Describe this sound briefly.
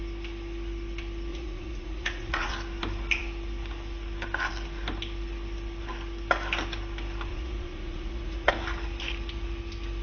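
A steel spoon stirs soaked tapioca pearls and ground peanuts in a stainless steel bowl, scraping and clinking against the bowl at irregular moments.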